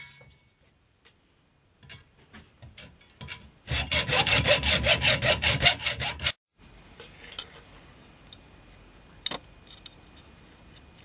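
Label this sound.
filing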